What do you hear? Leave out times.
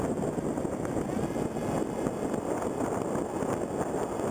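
Onboard audio of an FPV Raptor foam RC plane in flight.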